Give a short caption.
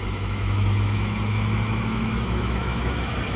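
Arriva Alstom Coradia LINT 41 diesel railcar running past at close range.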